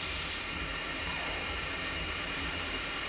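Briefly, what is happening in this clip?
Mori Seiki NL3000 CNC turning centre running a C-axis milling cut with a live-tool end mill: a steady machine hum with several high whining tones over a low rumble.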